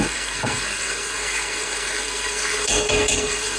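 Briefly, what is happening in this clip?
A stone mortar is scraped out into a metal pot.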